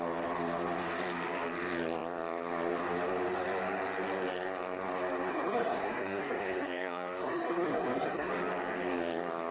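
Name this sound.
motorcycle engine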